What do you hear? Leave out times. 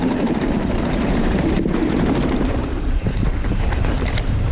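Wind buffeting an action camera's microphone as a mountain bike rolls downhill, with tyre noise and frequent short rattles and knocks from the bike over rough ground.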